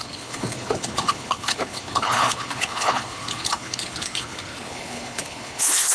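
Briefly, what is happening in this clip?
Metal tools clinking and tapping while working on a car's wheel hub and brake.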